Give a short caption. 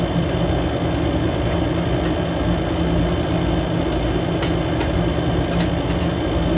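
A steady machine hum like a room air conditioner or fan.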